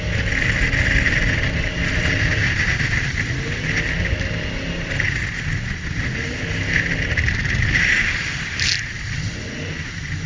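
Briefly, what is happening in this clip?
Commercial jet boat running at speed: a steady engine rumble under a loud rush of water and air.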